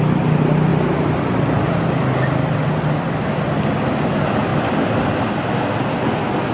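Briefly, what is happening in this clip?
Road traffic wading through a flooded street: scooter and car engines running over a steady rush and splash of water churned up by the wheels.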